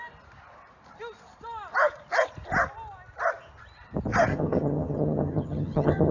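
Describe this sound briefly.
A dog barking over and over in short, high yips while it runs an agility course.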